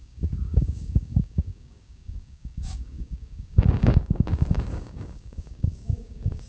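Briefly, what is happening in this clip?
Irregular low thumps and rumbling.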